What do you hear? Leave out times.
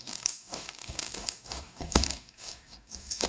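Homemade slime with small beads mixed in, squished, pressed and stretched by hand: a steady run of irregular wet crackles, clicks and sticky tearing sounds.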